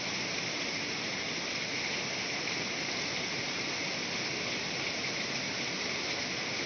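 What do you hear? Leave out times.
Heavy thunderstorm rain pouring steadily.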